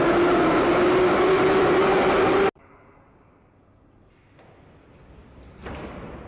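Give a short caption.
Moscow metro train in the station.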